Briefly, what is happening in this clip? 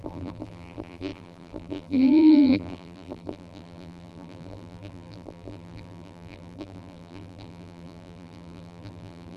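A person chewing a crunchy cookie studded with pretzel pieces, heard as scattered small crunches and mouth clicks.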